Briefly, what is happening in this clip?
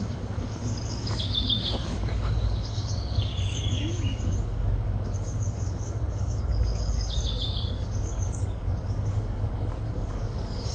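Outdoor ambience of wild birds chirping and singing.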